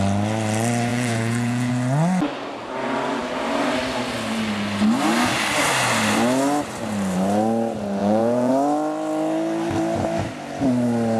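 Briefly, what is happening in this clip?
Rally cars at speed on a gravel stage, one after another, engines revving up and falling back as they brake, shift and accelerate through the corner, over a hiss of tyres on loose gravel. The sound changes abruptly a few times where separate passes are cut together.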